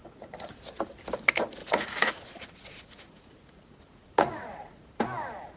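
Clicks and scrapes of alligator clip test leads being fitted to a small DC motor, then the motor, from a Mini Cooper R53 door lock actuator, whirring in two short bursts near the end when touched to a 9-volt battery. The motor runs, so it works.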